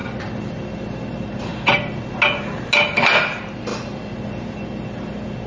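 A wrench clinking on a steel elbow hydraulic fitting as it is snugged into the port of a QuickJack lift cylinder: about five sharp metal clicks within a second and a half, some two to three seconds in, over a faint steady hum.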